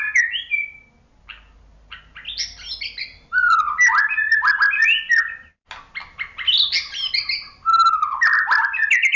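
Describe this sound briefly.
White-rumped shama singing: runs of rapid, evenly repeated high notes alternate with loud, varied warbling phrases lower in pitch, with short pauses between phrases.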